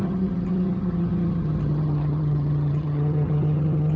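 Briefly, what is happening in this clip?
Exhaust note of a Corrado's swapped-in 3.6 VR6 engine (BLV) with a custom exhaust and Magnaflow muffler, under hard acceleration. The pitch climbs steeply and breaks at two upshifts, with a loud rushing hiss over the hardest pulls.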